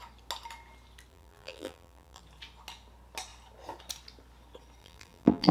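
Ceramic soup spoon clinking and scraping against a ceramic bowl in a string of short ringing clinks as the last of the congee is scooped out. Near the end the bowl is set down on the table with two louder knocks.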